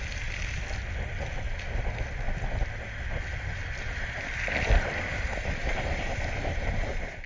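Wind buffeting the microphone of a moving bicycle's camera, with the steady hiss of tyres on a wet road. It cuts off suddenly near the end.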